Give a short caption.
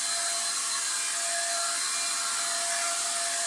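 Handheld electric paint sprayer running steadily while spraying paint: a constant hiss of air and spray with a steady motor whine.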